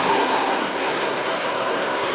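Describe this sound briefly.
Kingtex direct-drive flatlock (interlock) industrial sewing machine running, with a dense, steady rattling clatter. A high tone comes and goes in short stretches over it.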